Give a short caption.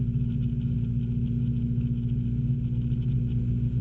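Ski boat's inboard engine running at a steady towing speed, an even drone with water and wind rushing past.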